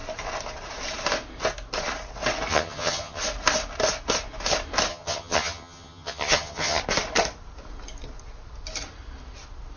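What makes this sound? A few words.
spatula tapping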